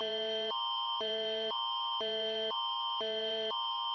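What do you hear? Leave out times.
Canadian emergency alert attention signal, the Alert Ready tone that opens an Alberta Emergency Alert broadcast.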